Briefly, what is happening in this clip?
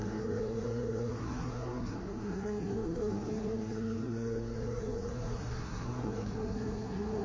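Toyota GT86 CS Cup race car's 2.0-litre flat-four engine heard from inside the cockpit, pulling hard with its pitch climbing steadily through the gears.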